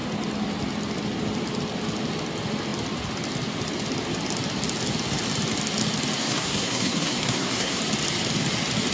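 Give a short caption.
N-scale model freight train rolling past: a steady, fine clatter of many small wheels on the track.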